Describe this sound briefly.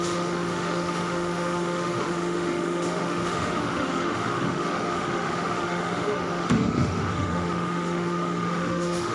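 Hydraulic metal powder briquetting press running: the steady hum of its hydraulic power unit.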